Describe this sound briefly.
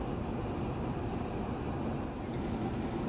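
Steady airliner cabin noise aboard an Airbus A380 in cruise: an even, deep rush of engine and airflow noise that holds unchanged.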